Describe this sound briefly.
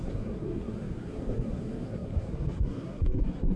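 Honda ADV 160 scooter's single-cylinder engine running steadily while riding.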